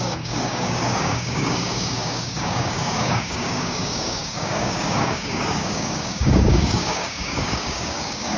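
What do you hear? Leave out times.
Carpet-cleaning machine running: a steady rushing hiss of spray and suction with a low machine hum beneath, and light regular strokes.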